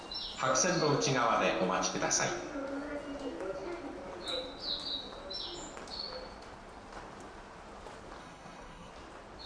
hanzomon metro station, tokyo - afternoon emptiness
at the hanzomon subway station with only recorded voices speaking